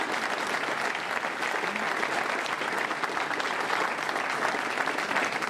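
Audience applauding: steady clapping from a seated room of people.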